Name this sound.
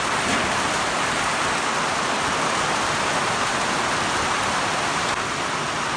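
rain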